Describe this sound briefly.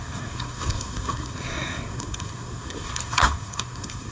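A hand-held popper (snap fastener) setting tool pressing a rivet through a canvas belt.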